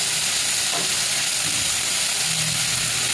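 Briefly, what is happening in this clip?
Stuffed brinjals sizzling in hot oil and masala in an aluminium kadhai, a steady hiss with the light scrape of a metal spatula stirring them.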